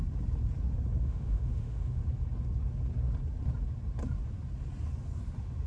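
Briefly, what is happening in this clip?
Steady low rumble of a car heard from inside the cabin as it drives along an unpaved woodland lane.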